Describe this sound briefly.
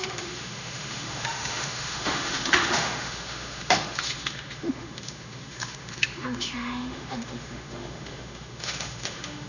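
Homemade slime being pulled and worked by hand, with scattered light clicks and knocks of plastic cups and a stirring spoon, and faint children's voices in the background.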